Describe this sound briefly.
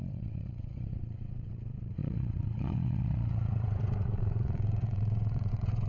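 Xsport 125 pit bike's single-cylinder four-stroke engine.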